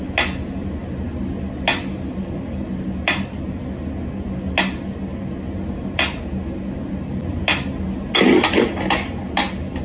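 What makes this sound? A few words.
metronome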